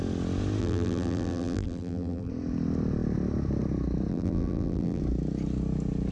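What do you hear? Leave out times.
Loncin dirt bike engine running under the rider, its pitch rising and falling as the throttle is worked.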